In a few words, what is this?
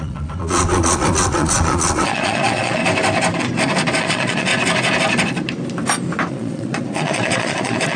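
file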